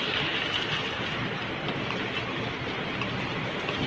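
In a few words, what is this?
rain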